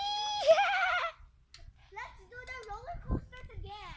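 A girl's long, high cry held for about a second, wavering at the end, followed by faint broken chatter and a single low thump near the end.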